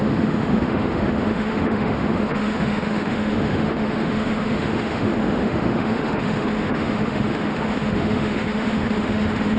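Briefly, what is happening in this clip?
FPV drone's motors and propellers running steadily in flight, heard from its onboard camera with wind rush over the microphone and a steady hum.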